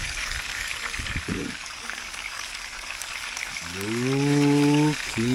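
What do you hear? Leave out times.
Whole fish, a papio among them, sizzling as they shallow-fry in hot oil in a frying pan.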